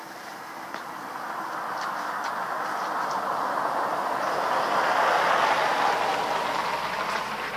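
A vehicle passing by: a steady rush of noise that swells to a peak about four and a half to five and a half seconds in and then fades away.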